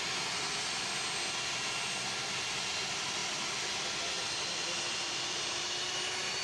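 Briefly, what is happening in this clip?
Electric diamond core drill motor running at speed, a steady high whine as the water-fed core bit cuts into concrete.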